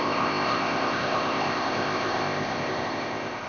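Steady aircraft engine noise, a constant rush with a high whine over it, as heard on board the aircraft filming from the air; it eases slightly near the end.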